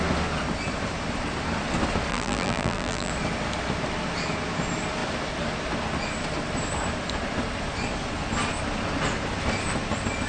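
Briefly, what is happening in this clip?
Volvo B7RLE single-deck bus's rear-mounted diesel engine and drivetrain running on the move, heard from inside the saloon, with steady road noise.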